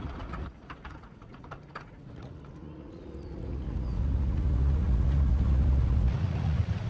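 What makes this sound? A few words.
boat engine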